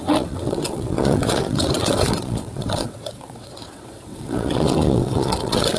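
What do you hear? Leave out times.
Mountain bike clattering over a rough trail: tyre noise with bursts of chain and frame rattle and knocks, in two rough stretches with a brief smoother lull between them.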